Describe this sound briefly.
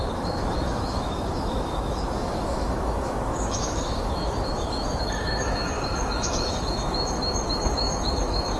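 Forest ambience.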